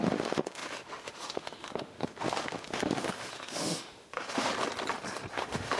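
Rummaging through a shiny pink makeup bag: a dense, continuous crinkling rustle of many small crackles, easing off briefly about four seconds in.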